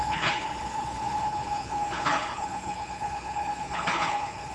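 Rotary MC75-FLEXMAX mobile column lifts raising a pickup: the lift's power unit starts up with a whine that rises slightly in pitch and then holds steady. Over it comes a short clack about every two seconds, three times, as the columns climb past their mechanical safety-lock positions.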